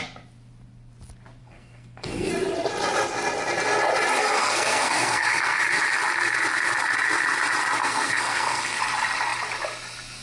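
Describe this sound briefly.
Commercial tankless toilet flushed by its flush valve.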